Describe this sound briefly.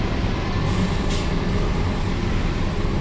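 Scania R450 lorry's diesel engine running with a steady low drone.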